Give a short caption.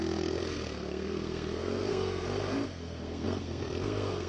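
Off-road racing motorcycle engine revving up and down without a break as the bike is ridden hard, its pitch rising and falling many times, with rattling and clatter over rough ground.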